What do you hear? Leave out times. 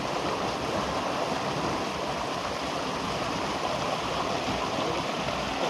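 Shallow river rushing over rocks around the waders: a steady, even rush of water.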